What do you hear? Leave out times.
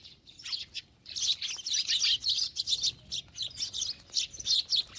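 A flock of Eurasian tree sparrows chirping: many short, high chirps overlapping in busy bursts, with a few brief lulls.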